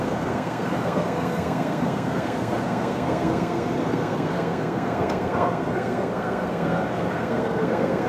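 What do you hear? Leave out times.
Nankai Rinkan limited express electric train standing at the platform, its equipment giving a steady hum.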